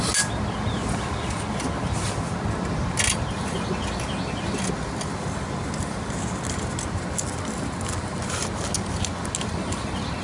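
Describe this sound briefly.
Small metallic clicks and ticks from a tape measure being handled against a fish, over a steady low rumble.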